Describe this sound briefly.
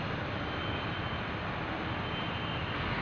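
Steady motor-vehicle running noise: a low engine hum under an even rushing noise.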